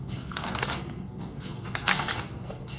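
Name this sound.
paper pages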